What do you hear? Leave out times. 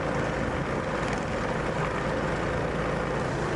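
Mini bike's small engine running steadily under way at cruising speed, with a steady drone, mixed with road and wind noise.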